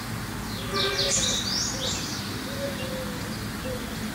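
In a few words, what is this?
bird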